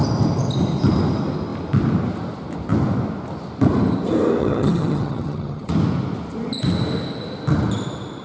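Basketball dribbled on a wooden gym floor, about one bounce a second, each thud echoing in the hall. Short high sneaker squeaks come in over the last couple of seconds.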